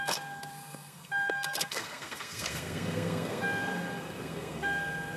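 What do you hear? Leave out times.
Keys clicking in the ignition of a 2010 Toyota Tundra.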